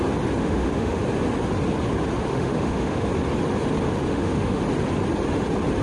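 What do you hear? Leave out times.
Fast, muddy river water rushing down a narrow walled channel: a steady, unbroken rushing roar of turbulent flow.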